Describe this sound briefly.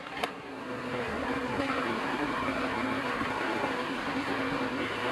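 Steady machinery hum on a warship's deck, a constant low tone over a wind-like rush of noise, with no gunfire bursts.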